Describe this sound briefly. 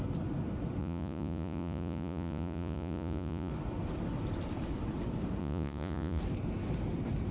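Steady low roar of a jet airliner heard from inside the cabin as it rolls down the runway after landing.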